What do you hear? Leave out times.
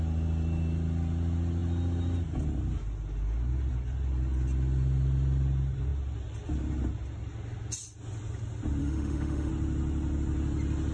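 Truck's Cummins ISM inline-six diesel running, its pitch shifting down and up in steps.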